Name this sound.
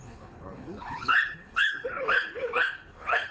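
dog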